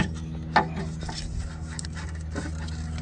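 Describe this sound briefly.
Hand work on metal engine parts around the direct-injection fuel injectors and fuel rail.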